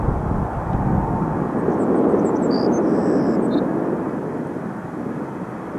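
Boeing 787-9 jet airliner's engines rumbling as it comes in to land, swelling about one and a half seconds in and then fading away.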